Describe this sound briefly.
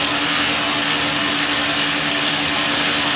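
Janilink carpet steam cleaner's vacuum motor running steadily as its hand tool extracts water from carpet: a loud hiss of suction over a steady hum, with a whistling tone that wavers in pitch as the tool moves over the carpet.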